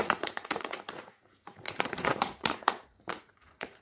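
Crinkly plastic Doritos Dinamita chip bag crackling as it is handled and turned over in the hands. It comes in two spells of dense crackles with a quieter pause between.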